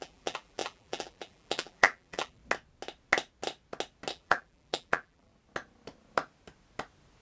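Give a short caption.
Hand claps and finger snaps played as a rhythmic percussion pattern.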